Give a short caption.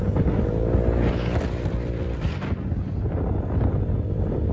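Honda PCX 150 scooter's single-cylinder engine running underway, with wind buffeting the microphone.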